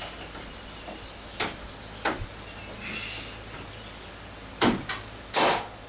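Aftermarket plastic grille being pushed and knocked into a Chevy Trailblazer's header panel: two single knocks in the first half, then three louder knocks close together near the end. The clips are meant to pop right in but are not seating easily.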